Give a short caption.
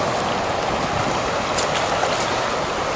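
River water flowing with a steady rushing noise.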